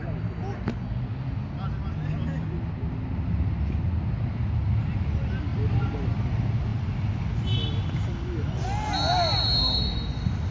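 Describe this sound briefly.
Distant shouts of football players across an outdoor pitch over a steady low rumble.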